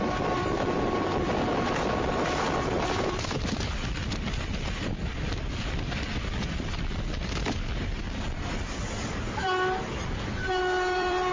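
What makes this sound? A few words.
train horn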